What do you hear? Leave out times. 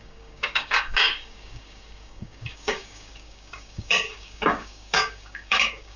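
Wooden spoon stirring sliced garlic in olive oil in a stainless steel pot, knocking and scraping against the metal.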